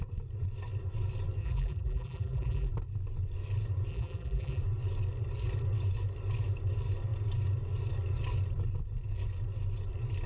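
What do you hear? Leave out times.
Steady low rumble of wind buffeting the microphone of a camera on a moving road bicycle, with tyre and road noise underneath.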